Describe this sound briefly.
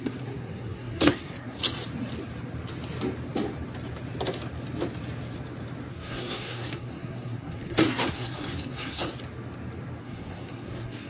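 Handling of a cardboard filter box and a new paper oil filter element: scattered knocks and clicks.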